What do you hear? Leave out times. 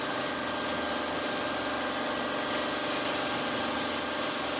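LeisuWash touchless car wash spraying water and foam under high pressure: a steady hiss.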